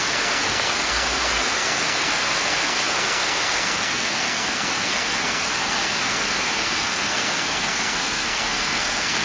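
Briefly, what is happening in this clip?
Wood fire burning in a clay oven.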